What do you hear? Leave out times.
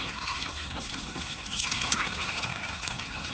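Tap water pouring from a plastic jug through a plastic funnel into a truck's coolant reservoir, a steady trickle and splash, as the cooling system is filled with water for a flush.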